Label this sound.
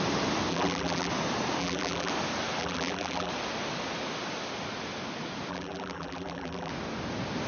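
ocean surf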